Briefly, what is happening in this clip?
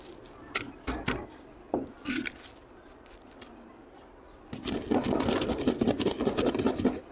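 Broken slate pencil pieces, first clicking lightly as they are handled.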